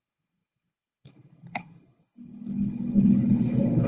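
Silence, then two computer mouse clicks about half a second apart, then a steady low background hum that fades in and holds.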